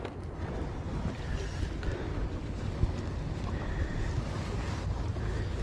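Steady wind rumbling on the microphone, over sea water washing against the rocks.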